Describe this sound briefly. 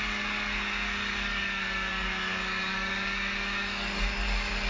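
Rotax engine and propeller of a powered parachute droning in flight.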